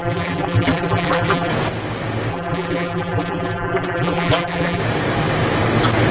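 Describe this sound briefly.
A pot of soup with vermicelli boiling on a stove, a steady hiss and low hum.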